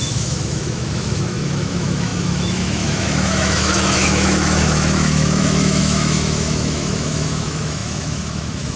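A motor vehicle passing: a low, steady engine hum that grows louder to a peak about halfway through, then fades.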